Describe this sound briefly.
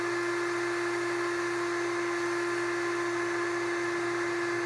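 Shop vac running steadily with a constant high whine as its hose nozzle sucks up a pile of sawdust through a Dust Deputy cyclone.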